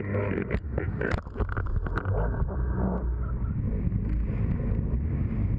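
Sea-Doo RX jet ski's two-stroke engine running at speed. Spray and hull slaps crash over the microphone about a half to one and a half seconds in. After that, rushing water and wind partly cover the engine until it comes through plainly again near the end.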